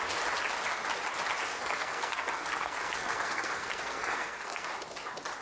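Audience applauding at the end of a lecture, a dense patter of many hands clapping that fades out near the end.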